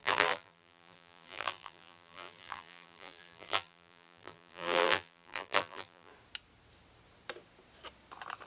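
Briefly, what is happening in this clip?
Makeup bottles, tubes and compacts clicking and knocking against small plastic organizer trays in a drawer as they are handled and set down: scattered clusters of sharp taps with short gaps between.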